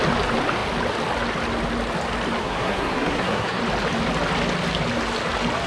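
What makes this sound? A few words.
floodwater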